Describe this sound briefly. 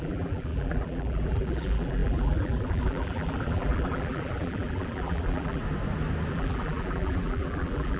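Steady low rumble of city street traffic, with a haze of background street noise over it.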